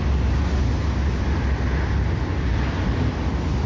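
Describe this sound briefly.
N700-series Tokaido Shinkansen train passing through the station at speed without stopping.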